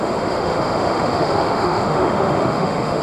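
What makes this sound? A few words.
train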